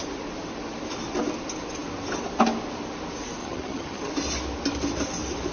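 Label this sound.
pressure cooker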